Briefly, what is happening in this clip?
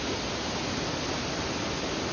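Sera Ella waterfall: a steady rush of water falling over a rock ledge into its plunge pool.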